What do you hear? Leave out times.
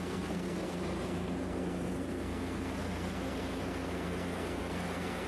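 Kubota SQ3330 diesel generator set, its Kubota V3300 four-cylinder diesel running steadily at 1800 rpm under about 30 kW of load from a load bank.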